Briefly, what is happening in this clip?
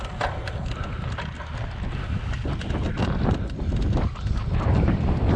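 A cyclocross bike clattering and rattling over bumpy grass and dirt.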